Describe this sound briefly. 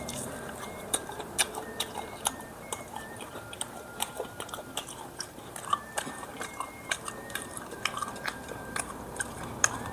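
A person biting and chewing tough air-dried beef on the bone close to the microphone, with many sharp crunchy clicks at an irregular pace.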